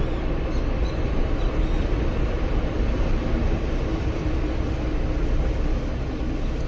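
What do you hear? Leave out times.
Car engine and road noise heard from inside the cabin while driving along a street.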